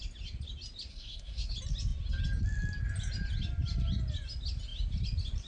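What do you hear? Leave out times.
Barn swallows twittering, a fast unbroken run of high chirps.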